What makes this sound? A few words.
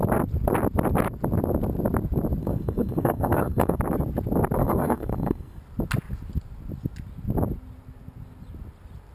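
wind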